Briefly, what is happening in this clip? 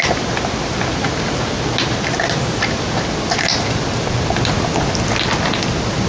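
Calico cat crunching dry kibble from a plastic bowl: irregular, sharp crunches.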